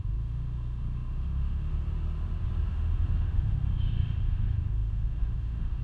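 Motorcycle engine running steadily while riding at low speed, with a low rumble.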